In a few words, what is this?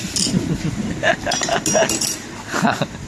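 pliers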